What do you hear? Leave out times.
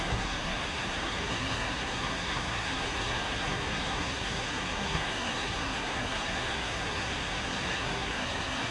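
Steady rushing of turbulent dam outflow water, an even continuous wash, with a few faint brief knocks.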